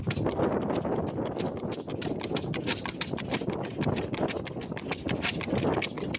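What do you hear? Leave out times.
Draft horse's hooves clip-clopping steadily on an asphalt road as it pulls a cart.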